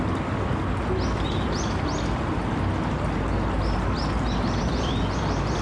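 A small songbird chirping a quick series of short, high notes, a brief group of about three and then a longer run of about eight, over steady low background noise.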